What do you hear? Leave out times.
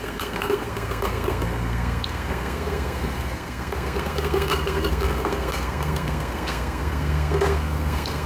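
A skewer scratching a thin line through soft oil-stick paint on a painting panel.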